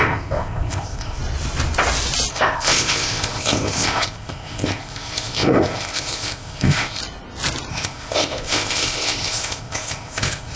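Tissue paper rustling and tearing in short, irregular strokes as pieces are torn and pressed down onto wax paper. There is a sharp tap about half a second in.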